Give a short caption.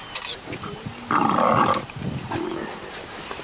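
Lions growling over a buffalo carcass while they feed.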